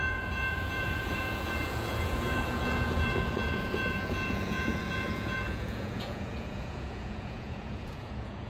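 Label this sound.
railroad crossing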